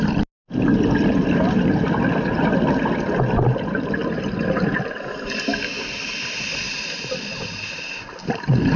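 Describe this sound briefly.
Underwater sound of a scuba diver breathing through a regulator.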